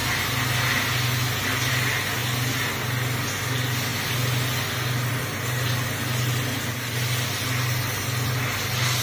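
Shower water spraying and splashing onto a wet tiled floor, a steady hiss, with a low hum underneath that pulses about twice a second.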